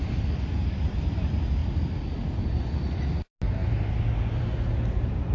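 City street ambience: a steady low rumble of outdoor noise that drops out for a split second a little past halfway, then carries on.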